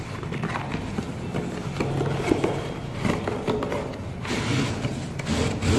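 A tripod in a black cloth carry bag being slid out of its cardboard box: cardboard and fabric rubbing and scraping, with a few light knocks, loudest near the end.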